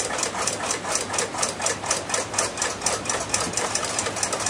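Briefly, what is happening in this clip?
A 1906 Western Clock Company pin-lever alarm clock movement running out of its case, its escapement ticking rapidly and evenly. It runs well, with its pivots freshly oiled.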